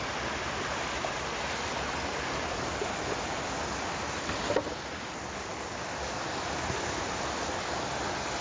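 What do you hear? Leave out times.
Steady rushing, splashing water.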